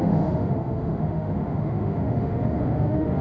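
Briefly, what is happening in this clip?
Transjakarta bus heard from inside the cabin: a steady engine and road rumble.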